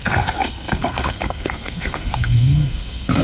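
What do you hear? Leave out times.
Kitchen utensils and cookware clattering.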